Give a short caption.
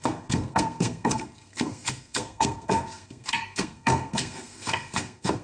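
Wooden pestle pounding shredded green papaya in a clay mortar.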